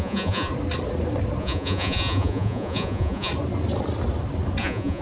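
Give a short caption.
A brown paper bag crinkling in irregular clicks and rustles as a hand reaches into it where a cat is lying, over a faint steady hum.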